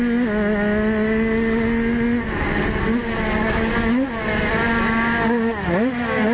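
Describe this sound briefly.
Onboard sound of a small motocross racing bike's engine held at high revs. Its pitch stays nearly level, with short dips and steps up and down as the throttle and gears change. A rushing noise, typical of wind on the mounted camera, runs under it.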